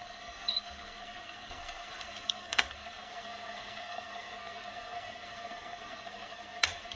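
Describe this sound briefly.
Kitchen handling sounds on a countertop.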